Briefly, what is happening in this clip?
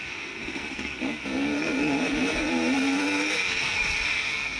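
Enduro dirt bike engine revving up and down as the throttle opens and closes, pitch rising and falling again and again.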